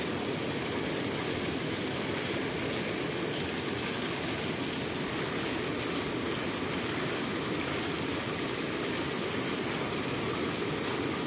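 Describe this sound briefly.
Water rushing steadily over a mossy stone ledge in a small cascade.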